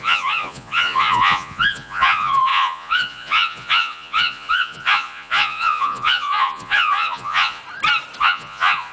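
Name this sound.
dog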